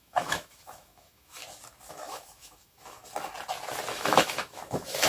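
Fabric bikepacking handlebar bag and its strap harness being handled and unfolded: a light tick about half a second in, then irregular rustling of fabric and straps from about three seconds in, with a few sharper crinkles.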